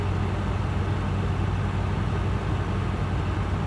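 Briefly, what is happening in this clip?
Mitsubishi Fuso Aero King double-decker bus driving through town, its diesel engine and road noise heard inside the upper-deck cabin.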